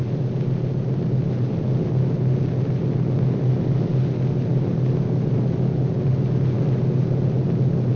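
Steady drone of a C-47 Skytrain's twin radial piston engines in flight, an even low rumble.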